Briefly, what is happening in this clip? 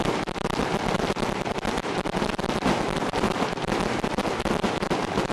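Fireworks finale firing a dense, continuous barrage of rapid shots and crackle.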